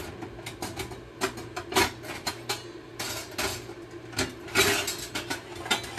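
Kitchen clatter: dishes, a pot and utensils knocking and clinking at an irregular pace, over a steady low hum.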